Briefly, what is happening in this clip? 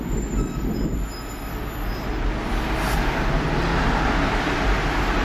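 Steady rumble and hiss of a Tatra T6A2 tram and street traffic at a tram stop.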